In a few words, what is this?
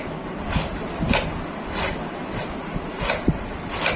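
knife cutting cabbage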